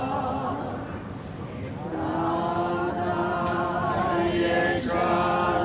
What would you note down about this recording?
we, e having a drink when the 8 people at the next table show their choral talent, this was done during the sitting down part of our EBU Radio Drama workshop sound walk with Milos